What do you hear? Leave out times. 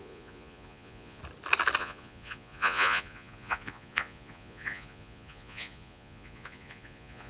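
Small plastic items handled over a tray of slime.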